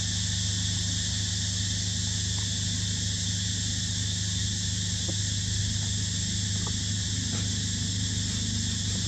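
Steady high-pitched drone of forest insects over a low steady hum, with a few faint short chirps scattered through.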